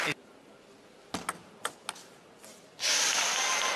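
A few sharp, quiet clicks of a table tennis ball being struck and bouncing on the table in a short rally, then audience applause starting about three seconds in as the point ends.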